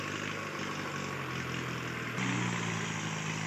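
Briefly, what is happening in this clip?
Sonalika tractor's diesel engine running under load with a trolley heaped with earth.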